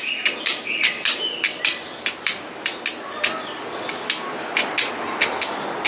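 Flint struck with a steel striker: a quick, uneven run of sharp clicking strikes, about three a second, throwing sparks onto steel wool tinder to start a fire.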